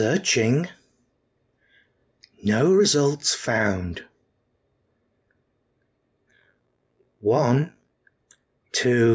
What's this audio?
Speech > Solo speech
I asked a robot "what are the most common phrases you use in your day to day life?" and have repeated them here verbatim for you to use in your projects! A second time! The bulk of the file is an unprocessed recording of a voice session. It ends with a processed example of what you might do with the voice recording, using audio processing. Transcript: Searching. No results found. (Count from 1-20, then in tens to 100. Thousand. Million. Billion. Trillion. And.] Results found. I am programmed to speak to you in a lovely British accent to keep you calm. There is currently an emergency situation unfolding. The engines are failing, and you are all going to die in a blazing fireball. Please remain calm. Engine failure. Loading. Error. Circuit failure. Junction. Tube. The relevant local authorities have been alerted. At the tone, the time will be... Half. Quarter. Past. To. Drive plate. Anomaly. Alien life form detected. Quarantine protocols engaged. Bacterial infection detected.